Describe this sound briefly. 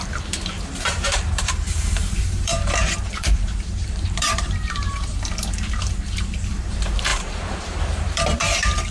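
Metal ladle scooping blanched bamboo shoots out of a pot of hot water, with water dripping and splashing back into the pot. Scattered sharp clinks of the ladle against the pot and bowl.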